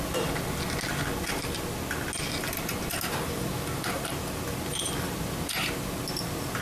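Scattered small, irregular clicks and ticks of fingers unscrewing the metal top cap of a 100cc ATV's carburetor, the cap's threads and rim clicking as it turns.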